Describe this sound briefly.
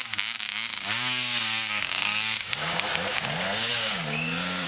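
Off-road dirt bike engines revving in repeated bursts on a loose dirt climb. The pitch rises and falls with each stab of the throttle.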